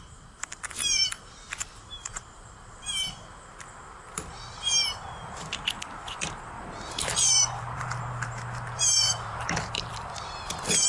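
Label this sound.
bird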